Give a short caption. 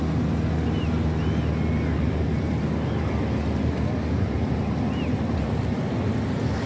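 Sea surf washing around the concrete pilings of a pier.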